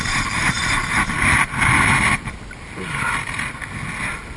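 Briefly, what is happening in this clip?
Water lapping and splashing against the hull of a plastic fishing kayak, in uneven swells, with occasional knocks and rubbing from fishing gear being handled.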